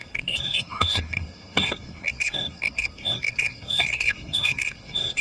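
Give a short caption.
Female common quail calling.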